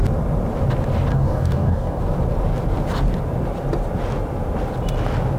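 Steady low rumble of vehicle traffic. A louder sound with a steady tone cuts off just after the start.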